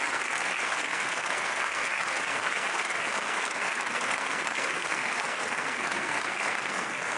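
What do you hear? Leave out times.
Audience applauding.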